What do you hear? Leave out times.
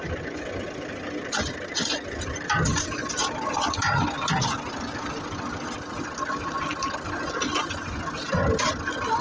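Short-handled hoe chopping and scraping into hard, dry soil: irregular sharp strikes, a dozen or so, some with a dull thud.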